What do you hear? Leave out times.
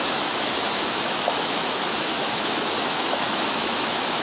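Steady rush of river water tumbling over rocks.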